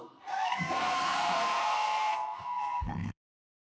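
A long, loud held yell over crowd cheering at a live hip-hop show, starting about half a second in and rising slightly before holding steady. The sound cuts off suddenly a little after three seconds.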